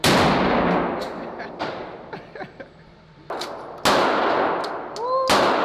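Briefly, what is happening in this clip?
Shotgun blasts in an indoor firing range.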